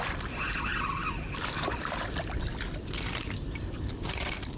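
Fishing reel being cranked to bring a hooked fish in toward the boat, with scattered sharp clicks over a steady rushing noise.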